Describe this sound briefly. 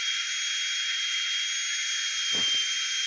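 Steady hiss with a thin, high-pitched whine over it and no low end, starting and stopping abruptly.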